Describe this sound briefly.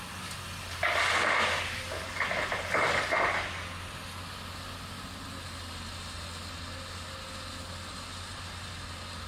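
Hyundai HX210S crawler excavator's diesel engine running with a steady low hum as it digs stone.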